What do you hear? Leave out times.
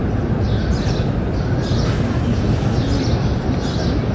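Steady hubbub of a large crowd.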